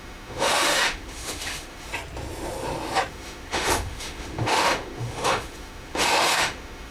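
Hand rubbing across the surface of a painted panel: about six irregular scraping strokes of different lengths, the longest and loudest one near the end.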